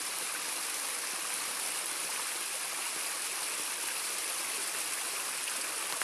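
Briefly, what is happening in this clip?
Small waterfall splashing and trickling over layered rock ledges into a shallow pool: a steady, even rush of falling water.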